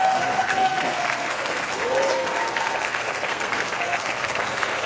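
Audience applauding, with voices whooping and calling out over the clapping.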